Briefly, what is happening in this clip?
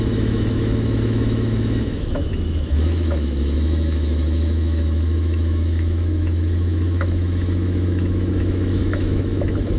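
Peterbilt 359's Caterpillar 3406 diesel pulling steadily under the load of a 23-tonne steam engine, heard from the trailer behind the cab.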